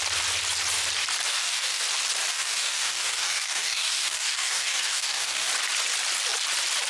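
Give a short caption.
A dense mass of maggots squirming and feeding, making a steady fine crackling patter like light rain.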